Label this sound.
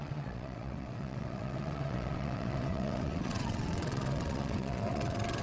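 go-kart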